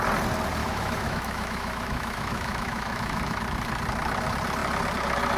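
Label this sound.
tractor engine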